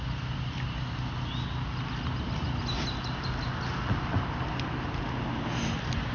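Portable generator running with a steady low hum, under the scrape and chop of a steel shovel cutting into turf and soil, with a couple of sharper strikes about halfway through. A few short bird chirps.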